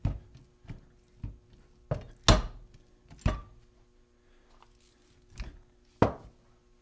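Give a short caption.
18-inch hand-pumped hydraulic cutter being worked on a 16 mm hardened steel U-lock shackle.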